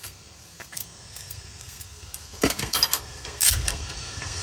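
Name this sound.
ratchet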